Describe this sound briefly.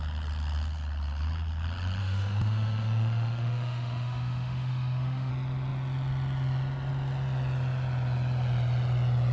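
Turbocharged Perkins 6354 six-cylinder diesel of a Massey Ferguson 698T pulling a sledge under full load.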